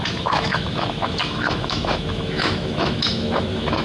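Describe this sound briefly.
A person biting and chewing raw cucumber close to a clip-on microphone.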